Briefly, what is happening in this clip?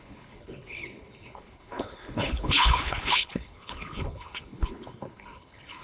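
Handling noises as a small bull shark is laid and held on a measuring mat on a carpeted boat deck: scattered knocks and bumps.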